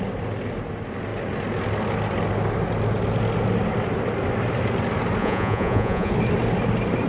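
Armoured personnel carrier driving, a steady engine and track din with a constant low hum; it grows louder about one and a half seconds in and eases off near the end.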